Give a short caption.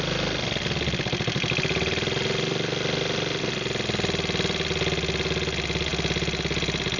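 Small single-cylinder ATV engine running just after starting, its revs rising and falling a little. It is fired by a portable 12-volt CDI ignition powered from a jump pack, and it runs easily.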